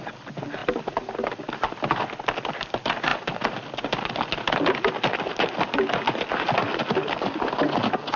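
Hoofbeats of two horses on dry, stony ground: a quick, uneven clatter that grows louder as they approach.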